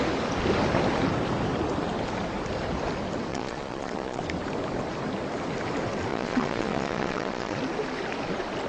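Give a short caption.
Steady rushing outdoor noise that swells now and then.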